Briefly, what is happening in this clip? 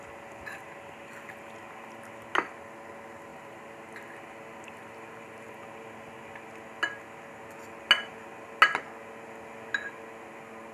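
Fork and ceramic soup spoon clinking against ceramic bowls as noodle soup is scooped and eaten.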